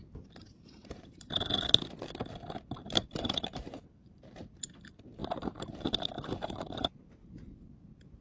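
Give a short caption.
Coloured sand spooned into a small drinking glass and poked into shape with a wooden toothpick.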